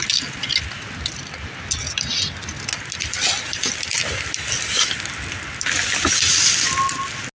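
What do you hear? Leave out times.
Wood campfire crackling with scattered small pops.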